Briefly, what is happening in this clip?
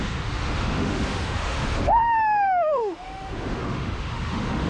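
Wind buffeting the microphone over the rush of water along the hulls of an F18 catamaran sailing fast downwind at about 12 knots, steady throughout.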